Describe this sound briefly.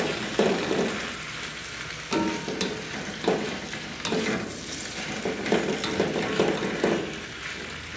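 Sliced cucumber sizzling in a hot wok with fried garlic and dried shrimp, stirred and scraped with a wooden spatula. The sizzle is loudest just after the cucumber goes in and dies down steadily, leaving the irregular scrapes and knocks of the spatula against the wok.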